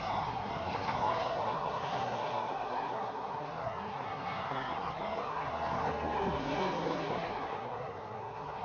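Highway traffic passing: tractor-trailers and pickups going by at speed, a steady rush of tyre noise over the low hum of diesel engines. It swells about half a second in and again about five and a half to six and a half seconds in as vehicles pass close.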